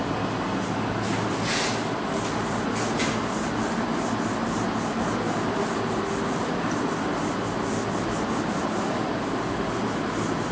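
Whiteboard eraser rubbing across a whiteboard, wiping off marker drawings, over a low steady hum, with a couple of brief knocks about one and a half and three seconds in.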